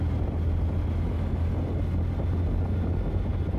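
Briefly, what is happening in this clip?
Wind rushing over the camera microphone on a moving motorbike, a steady low rumble, with the bike's engine running steadily underneath.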